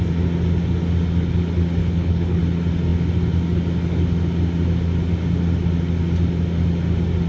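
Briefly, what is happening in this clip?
Steady, unchanging drone of an airliner cabin in flight: engine and airflow noise heard from inside, strongest in a deep hum.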